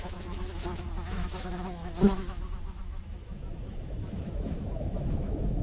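A buzz with a wavering pitch, like a fly's, fading out about three seconds in as a low rumbling noise takes over.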